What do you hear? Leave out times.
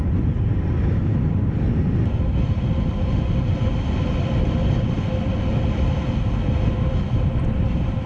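Strong wind buffeting a sail-mounted action camera's microphone in a steady low roar while windsurf foiling.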